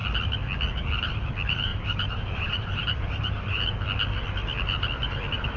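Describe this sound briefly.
Frogs calling in a dense chorus: a steady, rapid trilling at one high pitch, many calls overlapping without a break.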